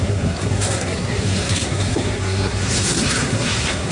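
Kitchen knife cutting through cauliflower stalks and leaves on a plastic cutting board: a few separate crisp snaps and taps, the loudest about three seconds in, over a steady low hum.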